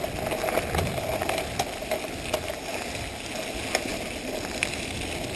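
Corratec mountain bike rolling over a gravel road: a steady crunch and rumble of tyres on loose gravel, with scattered sharp clicks and rattles from the bike over bumps.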